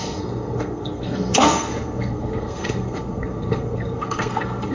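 Eating steamed black mussels: quiet chewing, with one sharp loud click about one and a half seconds in and a few faint clicks of mussel shell near the end.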